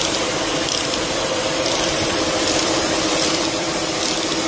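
A machine running steadily in the background, with a few faint ticks from a ratchet and socket on a long extension turning a diesel engine's fuel injector hold-down bolt.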